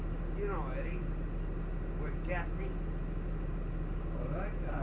Montreal: Monkland to Sherbrooke (bus #19) - Monkland to Sherbrooke (bus #19)
equipment used: Sansa e200 w/ Rockbox
Riding the 17 bus south from CDN to NDG with some drunks from Laval and a few crotchety Jamaican ladies
11 November, 17:00